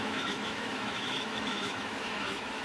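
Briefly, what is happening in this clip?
Philco countertop blender running, blending a thick pancake batter of flour, milk and eggs.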